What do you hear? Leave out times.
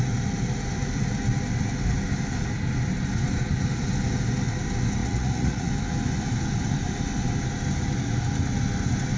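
Allett C34E battery-electric cylinder mower running as it is pushed across turf: a steady motor hum with faint higher whine from the spinning cutting cylinder.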